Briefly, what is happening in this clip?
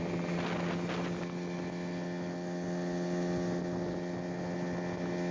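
Yamaha 9.9 GMHS two-stroke twin outboard motor running steadily at speed, driving a loaded boat, with wind buffeting the microphone.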